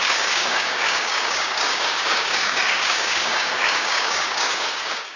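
Audience applauding steadily, many hands clapping; the applause cuts off suddenly about five seconds in.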